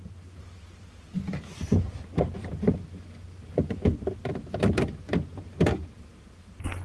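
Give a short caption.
A person shifting about inside a small car's cabin: scattered knocks, thumps and rustling of bedding and clothing against the seats and trim, over a steady low hum.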